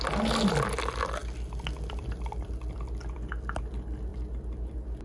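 Coffee machine dispensing coffee into a ceramic mug with its pump humming; the flow stops abruptly about a second in, followed by a few light drips and clicks.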